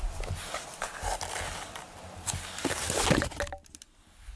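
Soft rustling and light knocks of handling, with one sharp, loud thump about three and a half seconds in, followed by a brief moment of dead silence.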